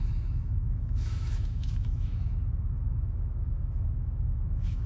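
Steady low machine rumble in the background, with two short scrapes about a second and two seconds in as tongue-and-groove pliers work a carriage bolt out of a wooden block.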